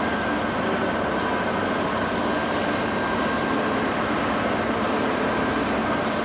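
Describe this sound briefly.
Class 67 diesel locomotive with its two-stroke EMD V12 engine, running loud as it hauls coaches slowly past.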